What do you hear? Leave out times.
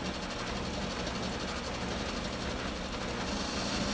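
Small belt-driven metal lathe running while a cutting tool turns a groove into the side of a roller die for a tube roller: steady machining noise with a regular low pulse.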